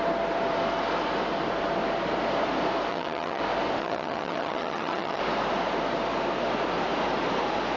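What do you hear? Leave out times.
Class 37 diesel locomotive engine running steadily at standstill, an even engine noise with a constant thin whine.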